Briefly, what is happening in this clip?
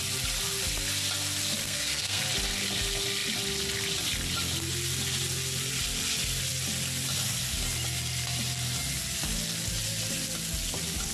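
Chopped garlic and chicken frying in hot oil in a wok, with a steady sizzling hiss, while a metal spatula stirs and scrapes them around the pan with small clicks.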